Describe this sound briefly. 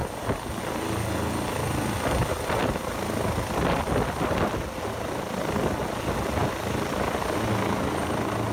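Eurocopter EC135 helicopter taking off and moving away.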